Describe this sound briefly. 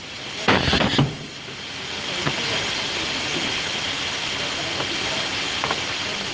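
Pneumatic cable insulation cutting machine cycling.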